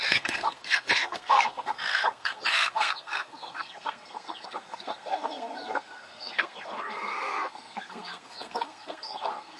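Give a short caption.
A flock of chickens clucking while feeding, with many short high chick peeps running throughout.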